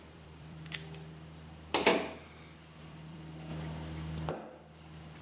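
Thin stainless-steel knife-scale pieces clicking and clattering as they are handled and fitted together: a faint click about half a second in, a louder clatter about one and a half seconds in, and a sharp click about four seconds in.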